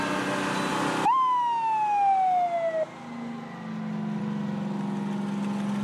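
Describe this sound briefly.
Fire truck siren sounding and falling steadily in pitch.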